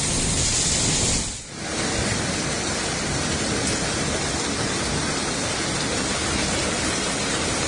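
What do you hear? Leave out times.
Heavy rain and hail falling in a storm, a steady hiss of the downpour.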